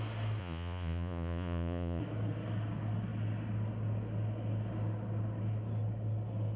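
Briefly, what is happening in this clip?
Aircraft passing overhead.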